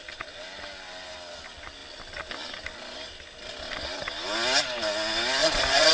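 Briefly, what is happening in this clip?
KTM enduro dirt bike engine revving up and down as it is ridden, its pitch rising and falling with the throttle.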